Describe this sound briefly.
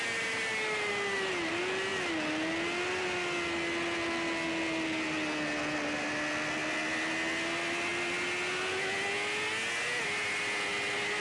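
Sportbike engine running hard at high revs in a race.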